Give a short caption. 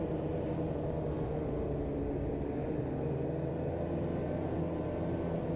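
Snowmobile engine running at a steady trail cruise under a steady rush of noise.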